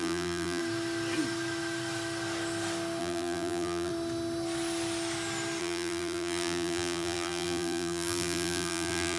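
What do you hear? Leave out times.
CNC router spindle running with a steady high whine as its bit carves a wooden log turning in the 4-axis rotary chuck.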